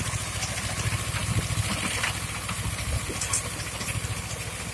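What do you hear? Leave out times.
Sonalika 30 hp mini tractor's diesel engine running steadily under load as it pulls a rotavator through a flooded paddy field, puddling the mud.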